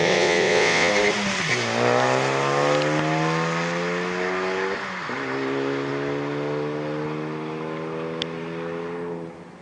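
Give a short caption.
A turbocharged four-cylinder car engine heard from inside the cabin, loud and rumbly, its revs rising and holding as it stages at the line.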